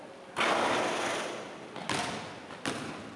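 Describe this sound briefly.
Irregular thuds of a basketball bouncing on a hardwood gym floor and striking the hoop, each with a hall echo; a few impacts are much louder than the rest.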